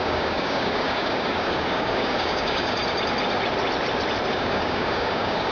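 Steady rush of flowing river water, with a few faint high chirps about two and a half to four seconds in.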